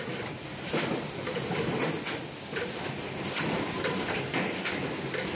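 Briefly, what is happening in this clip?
LH ZSY1 fully automatic bottle and tube screen printing machine running through its print cycles, with a steady hiss and rapid, irregular clicking and clattering from its moving parts.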